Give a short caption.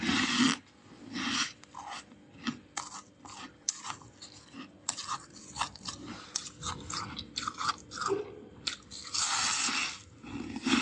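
Crunching and chewing of fluffy freezer frost, bitten off in mouthfuls.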